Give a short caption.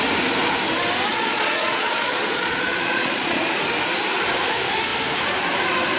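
Small two-stroke nitro engines of several 1/4-scale RC buggies racing together, their high whines overlapping and rising and falling as the cars accelerate and slow through the corners.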